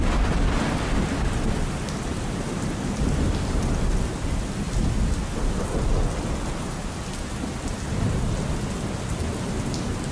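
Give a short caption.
Thunderstorm.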